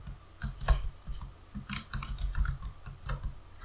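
Typing on a computer keyboard: an irregular run of soft key clicks, with one louder keystroke about half a second in.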